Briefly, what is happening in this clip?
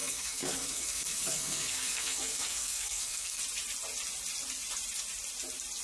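Hot oil sizzling in a pan with mustard seeds crackling as they splutter, the first step of tempering a seasoning for a curry.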